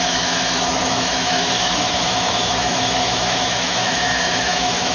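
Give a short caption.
CNC lathe running, spindle turning a metal bar while the tools cut it, a steady machining noise with a low hum.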